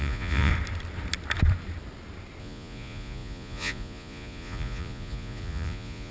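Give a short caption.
Muffled handling noise from a chest-mounted GoPro on a skier standing in place: ski-clothing rustle and scattered clicks and knocks from poles and skis shifting on snow, over a low rumble.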